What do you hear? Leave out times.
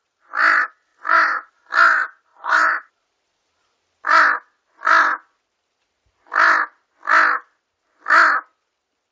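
Large-billed crow cawing over and over.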